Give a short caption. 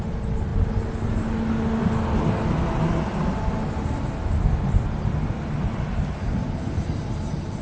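Renfe class 465 Civia electric multiple unit rolling slowly into a station alongside the platform: a steady low rumble of wheels on the rails with a faint whine over it as it draws in to stop.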